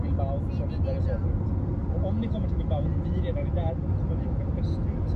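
Steady low road and engine rumble inside a motorhome's cab at motorway speed, with voices talking over it.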